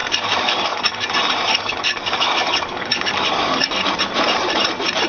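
Milling cutter on a Brown & Sharpe No. 2 horizontal mill facing the flange of a cast-iron exhaust manifold, its teeth chipping the iron in a steady, dense run of rapid ticks. The flange is being milled flat to make a sealing surface.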